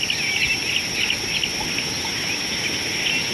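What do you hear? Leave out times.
Dense chorus of many small birds chirping, over a steady high-pitched whine.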